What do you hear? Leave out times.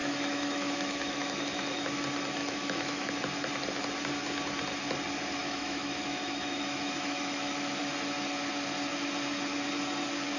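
Stand mixer motor running steadily, whipping eggs and sugar, with an even hum.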